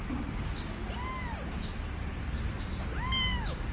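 A cat meows twice, about a second and about three seconds in: two short, high calls, each rising and then falling in pitch.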